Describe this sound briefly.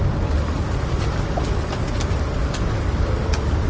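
Haflinger horse grazing: irregular crisp snaps of grass being torn off and chewed, over a low steady hum.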